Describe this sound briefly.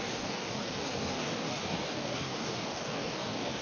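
Water rushing over a low concrete weir and churning into whitewater in the pool below, a loud, steady roar of moving water.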